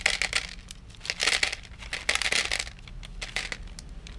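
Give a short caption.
Plastic pouch of dry cat food crinkling as it is handled and shaken out, with kibble rattling into a plastic tub.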